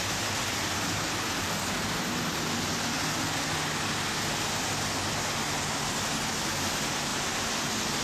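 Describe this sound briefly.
Steady hiss of rain and tyres on a wet road.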